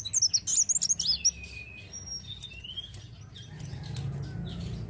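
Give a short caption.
A sunbird singing.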